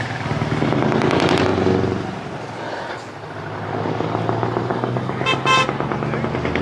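Diesel semi truck's engine running hard as the truck pulls away, a loud exhaust drone that swells, eases off around two and a half seconds in, then builds again. A brief horn toot sounds about five and a half seconds in, and the engine sound cuts off abruptly near the end.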